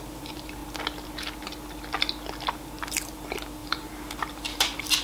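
Close-mic chewing of a chocolate bar: soft, irregular wet mouth clicks and smacks, a few a second, over a faint steady hum.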